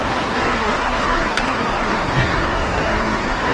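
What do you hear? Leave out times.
Steady wind noise on the microphone.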